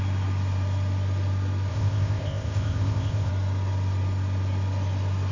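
Ford TW-35 tractor's turbocharged six-cylinder diesel engine running steadily under load while pulling a disk, heard from inside the cab as a constant low drone.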